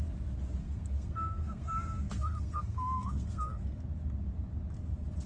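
Steady low road rumble inside a moving car's cabin. About a second in, a person whistles a short wavering tune of a few notes for a couple of seconds.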